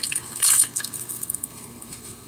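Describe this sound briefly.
Wooden spoon stirring soup in an enamelled pot, the liquid sloshing and dripping.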